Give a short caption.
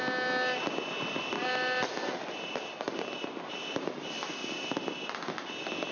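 Dense fireworks and firecrackers going off all around: a continuous crackle with many sharp bangs.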